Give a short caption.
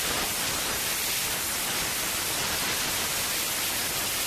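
A loud, steady hiss like radio static, even and unchanging throughout.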